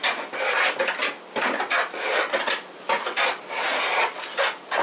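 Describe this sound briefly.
Wood River bench plane, a Bedrock-style hand plane, taking a rapid series of short strokes across a wooden board. Each pass makes a rasping, hissing shave as the blade cuts.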